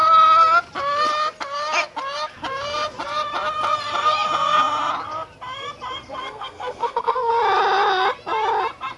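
A flock of hens clucking and calling, with several long, drawn-out calls among quick short clucks.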